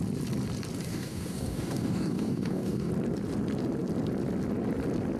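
Wind buffeting the microphone of a camera carried along on a moving bike: a loud, steady low rumble.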